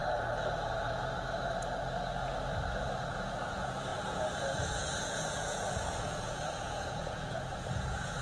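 Steady outdoor hiss of rain and street noise, with a few faint low thumps.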